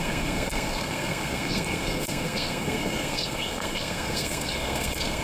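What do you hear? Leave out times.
A knife cutting a carrot against a wooden board, giving a few scattered sharp taps and faint scraping over a steady, quiet outdoor background.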